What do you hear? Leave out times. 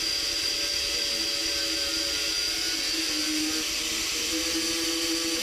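Angle grinder running continuously as it grinds the top of a boat's steering pedestal tube.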